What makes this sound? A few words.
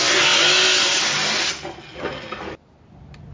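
power tools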